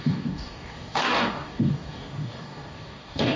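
A quiet pause in a room, broken by two short rushing noises about two seconds apart, each fading within about half a second, and a few faint low bumps.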